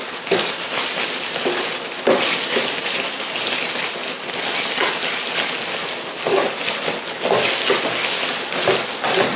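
Crumbled tofu and brown sugar frying in oil in a skillet: a steady sizzle, with a spatula stirring and scraping the pan every second or two as the sugar cooks in.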